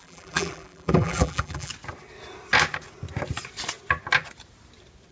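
Trading cards and the camera being handled on a wooden desk: a string of irregular taps, knocks and rustles, the loudest knock about two seconds in.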